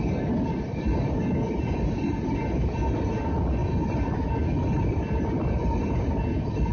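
Freight train tank cars rolling past at close range: a loud, steady rumble of steel wheels on the rails, with a steady high tone running through it.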